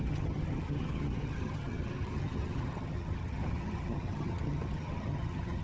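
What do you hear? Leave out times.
Car driving slowly along a rough dirt track, heard from inside the cabin: a steady low rumble of tyres and engine, with some wind on the microphone.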